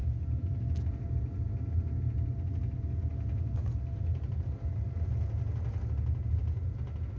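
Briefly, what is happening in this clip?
Airliner cabin noise while the plane taxis on the ground: a steady low rumble from the jet engines and wheels, with a faint steady engine whine above it.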